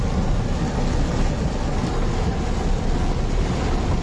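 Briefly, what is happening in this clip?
Heavy rain beating on a moving car, heard from inside the cabin as a loud, steady hiss and patter.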